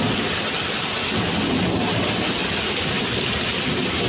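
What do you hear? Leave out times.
Heavy rain pouring down onto flooded pavement, a steady hiss.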